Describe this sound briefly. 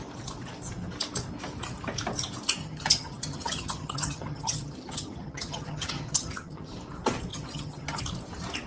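Close-up eating sounds of people chewing biryani with open mouths.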